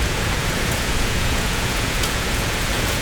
a tunderstorm was expected, but didn't arrive, just a bit of wind, and a few drops.
(Sony PCM D50, Primo EM172)
Berlin, Germany, 30 May